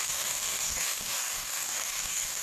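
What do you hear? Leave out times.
Marinated chicken pieces sizzling in hot oil in a wok, with a steady high hiss. A slotted metal spatula scrapes and knocks against the pan as the chicken is stirred.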